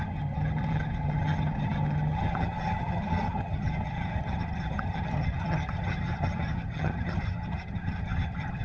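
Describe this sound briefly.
Polaris RZR side-by-side's engine running under way on a rough dirt trail.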